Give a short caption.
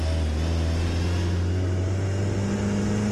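Turbocharged Mazda MX-5 NC 1.8 four-cylinder engine heard from inside the engine bay, beside the turbo and its open intake filter.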